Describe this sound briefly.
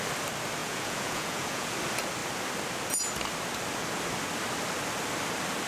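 Steady rush of flowing river water.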